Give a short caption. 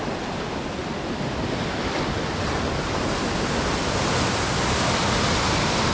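Sea surf washing steadily against the shore, with wind buffeting the microphone.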